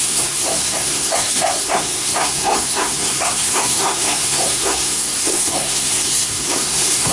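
Newborn Tamworth x Large Black piglets grunting: many short, high little grunts in quick, irregular succession from several piglets, busiest in the middle.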